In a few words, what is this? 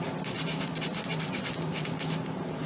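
sanding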